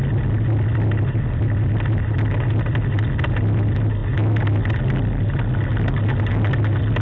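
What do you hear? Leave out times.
Steady loud rumble with scattered rattles from a dog-pulled rig rolling along a road behind a running sled-dog team.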